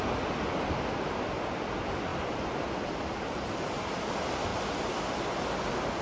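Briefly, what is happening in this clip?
Ocean surf washing onto a sandy beach, a steady, even rush of noise without distinct separate wave crashes.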